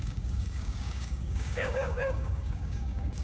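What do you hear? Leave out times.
A dog barking.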